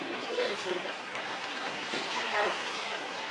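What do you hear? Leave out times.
Floodwater sloshing and splashing as people wade through it shin-deep, a steady watery wash with small swells.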